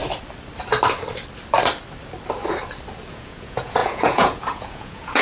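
Hands handling Raspberry Pi kit parts and packaging on a table: scattered light clicks, taps and rustles of plastic and cardboard, with a few sharper knocks about four seconds in and again near the end.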